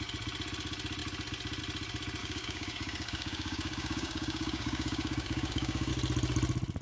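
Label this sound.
dirt bike engine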